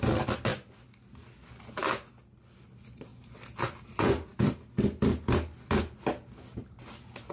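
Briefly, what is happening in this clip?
A cardboard shipping box being opened by hand.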